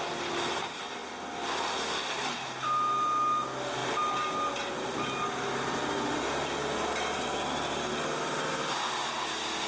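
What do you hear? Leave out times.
Caterpillar 279C2 compact track loader's diesel engine running hard as the machine drives.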